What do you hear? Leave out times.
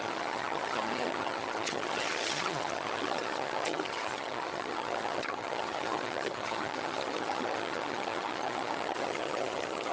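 Shallow stream flowing steadily, with splashes and a few sharp knocks as rocks are lifted from the streambed and set down in the water to build a stone weir.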